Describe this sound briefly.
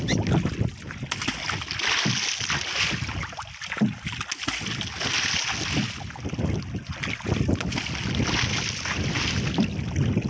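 Repeated splashing as a long wooden pole is plunged and beaten into shallow sea water beside an outrigger boat, the usual way of scaring fish toward a set net.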